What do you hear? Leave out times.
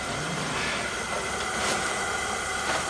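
Gas brooder burner running with a steady hiss, its mesh element glowing red-hot.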